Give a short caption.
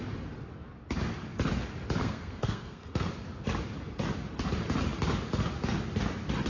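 Aerial fireworks display.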